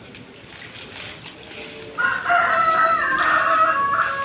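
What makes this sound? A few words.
rooster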